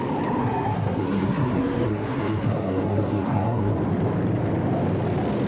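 Several Formula 1 stock car engines running together as the cars race round the oval, a steady dense drone with engine notes that waver in pitch.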